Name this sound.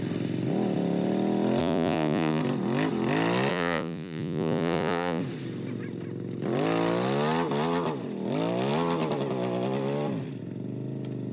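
ATV engine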